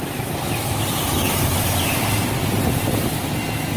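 Road traffic, mostly motorbikes, running past: a steady low engine hum, with a couple of faint high squeaks about halfway through.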